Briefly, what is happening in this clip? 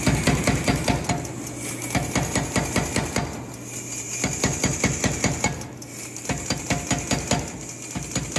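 Shop-built 30-pound pneumatic power hammer (Bulldog 30 utility air hammer design) hitting very fast on a red-hot steel bar.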